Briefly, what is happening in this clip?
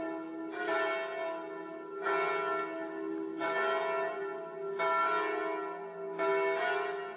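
Church tower bells ringing for a funeral.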